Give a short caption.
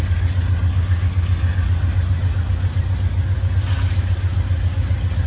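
A train passing.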